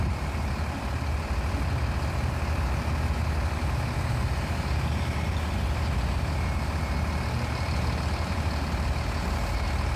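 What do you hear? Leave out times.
Mercedes-Benz coach's diesel engine idling close by: a steady, heavy low rumble.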